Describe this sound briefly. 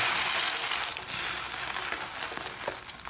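Soapy wet sponge being squeezed again and again.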